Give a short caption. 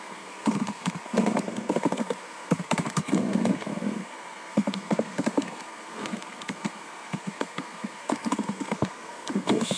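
Typing on a computer keyboard: a run of irregular keystroke clicks, with short pauses between bursts.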